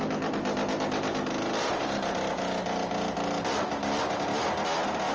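Sachs 303 Wankel rotary snowmobile engine firing up for the first time and running loud and steady, its pitch wavering with the throttle and dipping slightly about three and a half seconds in.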